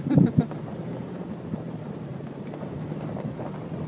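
Nissan Xterra SUV driving slowly over a rough, rocky dirt road, heard from inside the cab: a steady low engine drone with tyre and road noise. A few short knocks in the first half-second.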